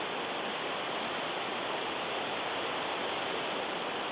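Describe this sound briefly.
Steady, even hiss with no distinct calls, steps or other events.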